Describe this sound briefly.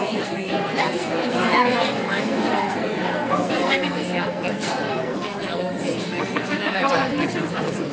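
Indistinct chatter of several people talking at once in a large room.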